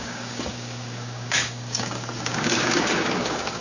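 A door being opened: a sharp clack about one and a half seconds in, then clicks and a rattling slide, over a steady low hum.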